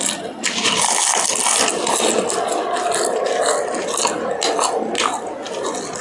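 Close-up chewing of food with wet mouth clicks and crunches scattered through.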